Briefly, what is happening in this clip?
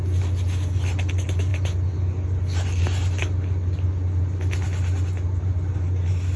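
A steady low hum throughout.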